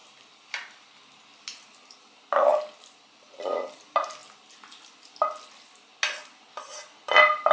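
A wooden spoon scraping and knocking cooked mushroom filling out of a frying pan, one scrape or tap every second or so. Near the end the knocks get sharper and the metal pan rings.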